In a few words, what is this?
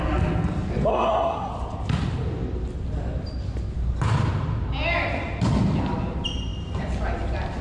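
volleyball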